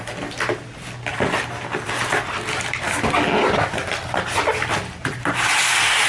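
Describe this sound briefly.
Cardboard shipping boxes being handled, with knocks and rustling.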